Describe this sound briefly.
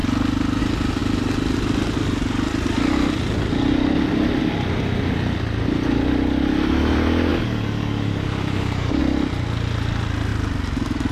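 Enduro motorcycle engine running continuously as it is ridden off-road, its pitch rising and falling with the throttle.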